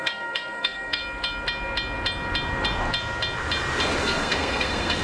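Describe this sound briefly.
A railroad crossing warning bell rings steadily in a quick, even rhythm. Under it runs a low rumble, and a few whooshes of passing traffic and a train rise and fall.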